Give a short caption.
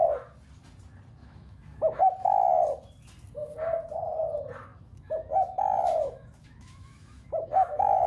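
Spotted doves cooing.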